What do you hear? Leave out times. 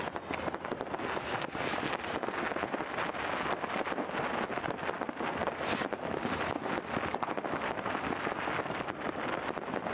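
Many fireworks and firecrackers going off at once: a dense, unbroken crackle of small cracks and bangs, loud throughout.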